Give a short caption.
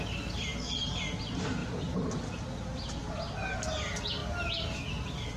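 Chicks peeping: many short, high chirps, often falling in pitch, coming in irregular flurries. A few sharp ticks and a steady low background rumble run underneath.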